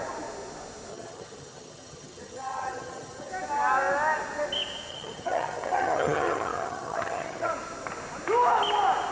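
Voices shouting during a college wrestling bout, in scattered calls rather than steady talk, with a short high squeak a little past halfway.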